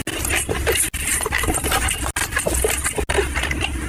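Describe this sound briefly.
A bare hand squishing and mixing rice with curry on a ceramic plate, a run of small wet squelches and smacks.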